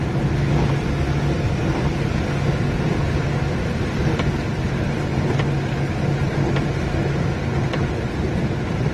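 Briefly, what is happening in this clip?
Vehicle engine running with a steady low hum, mixed with the hiss of heavy rain and wet tyres on the road, heard from inside the moving vehicle.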